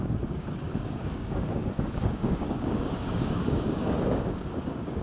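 Wind buffeting the microphone over the rush of a sailboat's foaming wake churning past the stern in choppy open water.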